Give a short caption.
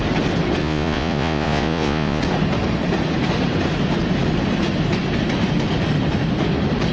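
Slow-moving freight train of tank cars and covered hoppers rolling past, a steady rumble with the clickety-clack of wheels over the rail joints.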